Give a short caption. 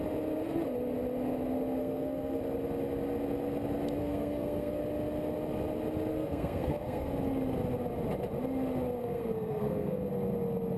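Race car engine heard from on board at racing speed.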